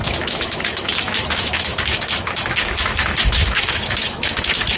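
Aerosol spray paint can being shaken, its mixing ball rattling inside in a fast, steady run of sharp clicks.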